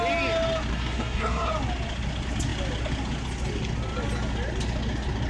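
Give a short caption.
A fire truck's diesel engine running steadily with a low hum.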